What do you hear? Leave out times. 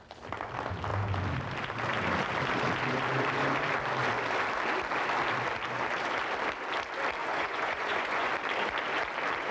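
Large banquet audience applauding after a speech.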